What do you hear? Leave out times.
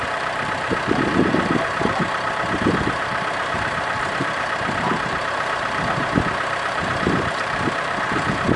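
Tractor diesel engines idling steadily.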